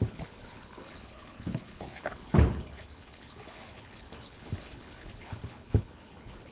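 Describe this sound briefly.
Dough being handled on a floured wooden board: soft thumps and knocks as it is pressed, folded and set down.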